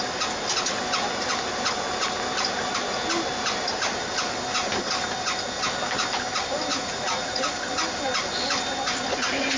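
Inside a Keifuku limousine bus pulling away from the stop: the engine runs under a steady whine, with a sharp regular ticking about three times a second throughout.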